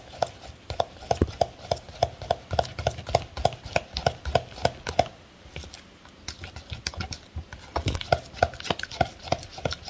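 A metal spoon stirring flour-and-milk batter in a plastic bowl, clicking against the bowl about three times a second. It pauses briefly about halfway, then carries on and stops near the end with one louder knock.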